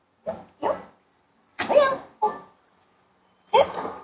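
Black-and-tan shepherd-type dog barking, about five short single barks at uneven gaps.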